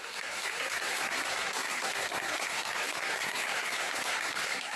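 A crowd applauding, many hands clapping steadily at once.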